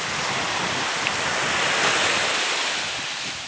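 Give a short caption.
Small waves washing up on a sandy beach, the hiss of the surf swelling and fading.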